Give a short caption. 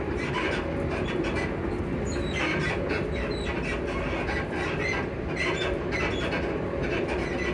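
Class 334 electric multiple unit running at speed, heard from inside the carriage: a steady rumble of wheels on rail with frequent clicks over the track, under a steady motor hum.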